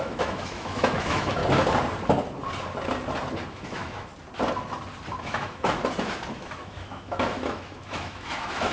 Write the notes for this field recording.
Bowling machine room at Le Colisée. ORTF recording with Sony D100, sound posted by Katarzyna Trzeciak